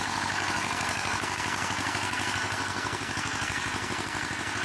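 An engine running steadily at an even idle, with a fast, regular throb.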